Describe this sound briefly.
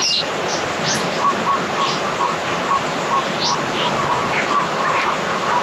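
Birds chirping and calling: a string of short, repeated mid-pitched notes throughout, with scattered higher, brief chirps over them.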